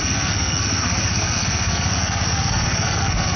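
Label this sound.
insects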